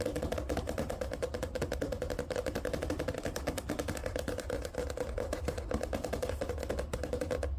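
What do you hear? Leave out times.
Fingertips and nails tapping quickly on a paperback book, on its page edges and its card cover: a fast, continuous run of small taps.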